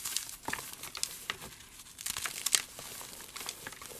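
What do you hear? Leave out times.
Dry chalk reforms of cornstarch, calcium carbonate and gym chalk with bits of dried rose and leaf being crushed and crumbled by hand: irregular crunching and crackling.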